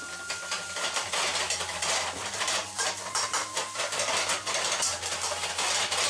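Metal ladle clanking and scraping against a wok in rapid, irregular knocks while rice is stir-fried over a gas burner.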